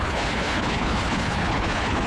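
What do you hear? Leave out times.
Street traffic noise: cars passing on the road, a steady wash of roadway noise.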